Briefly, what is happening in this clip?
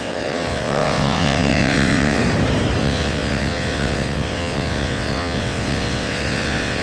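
Cars of an intermodal freight train passing at about 70 mph.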